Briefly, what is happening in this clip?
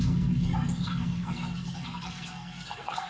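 Thin stream of water trickling along a narrow concrete ditch, with many small, irregular gurgling plinks. Beneath it a deep rumble fades steadily away.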